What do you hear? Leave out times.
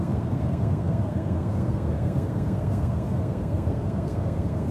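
Steady low rumble of cabin noise inside a Boeing 777-200ER airliner, even throughout.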